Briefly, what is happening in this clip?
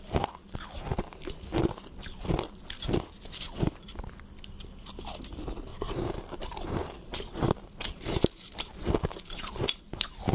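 A person biting and chewing coloured ice chunks and shaved ice.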